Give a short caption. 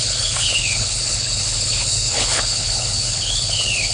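Forest ambience: insects droning steadily at a high pitch.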